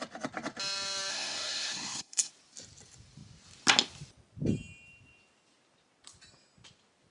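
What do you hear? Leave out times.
Woodworking sounds in a sequence.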